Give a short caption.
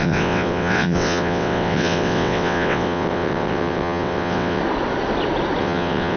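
Hooked crucian carp splashing at the water surface as it is played on the line, over a steady outdoor hiss.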